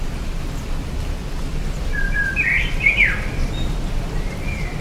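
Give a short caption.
Light rain falling steadily, with a songbird giving bursts of short chirping calls several times over it.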